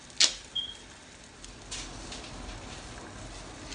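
A sharp click about half a second in, then a smaller click with a brief high tone, a few faint ticks, and a faint steady low hum of kitchen room tone.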